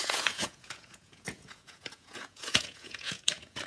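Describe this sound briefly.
Hot Wheels card-and-blister packaging being torn open and crinkled by hand.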